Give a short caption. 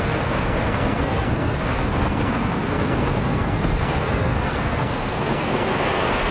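Hurricane-force wind and driving rain.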